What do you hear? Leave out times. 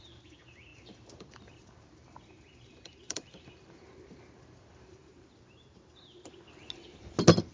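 Hands working rubber fuel hoses and an inline fuel filter, making scattered small clicks and rustles.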